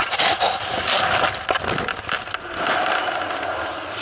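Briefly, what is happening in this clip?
Rope jump from a 50 m chimney heard through a body-worn action camera.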